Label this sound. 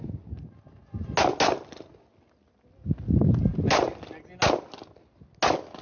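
pistol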